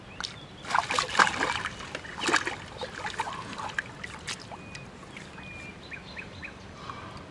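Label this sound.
fish splashing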